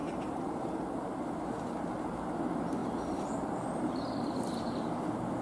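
Diesel multiple-unit passenger train approaching, a steady low engine drone and rail rumble that grows a little louder partway through, with a few faint bird chirps in the middle.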